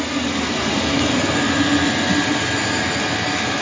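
Chinese diesel air heater running at full output, its combustion blower turned up to about 4,900 rpm: a steady whooshing noise with a faint low hum.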